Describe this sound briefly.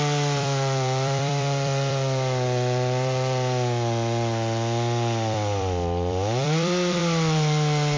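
Two-stroke chainsaw cutting wood, its engine running steadily under load.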